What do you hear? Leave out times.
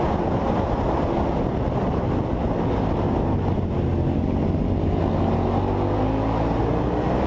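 Motorcycle engine heard from on board while riding, its revs easing off and climbing again through the bends.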